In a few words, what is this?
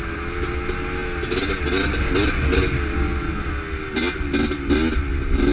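ATV engine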